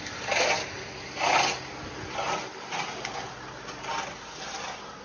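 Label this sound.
footsteps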